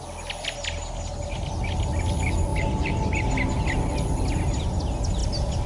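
Birds chirping in quick, short falling notes. A thin, high insect buzz comes and goes over a steady low rumble.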